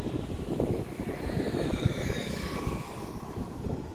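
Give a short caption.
Road traffic passing.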